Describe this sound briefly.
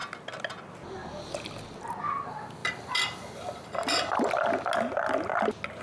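Kitchen sounds of liquid being poured or splashed, with dishes clinking.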